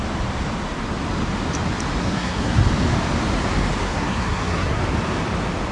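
Steady rush of sea surf from the beach far below, mixed with wind on the microphone, with a brief low thump about two and a half seconds in.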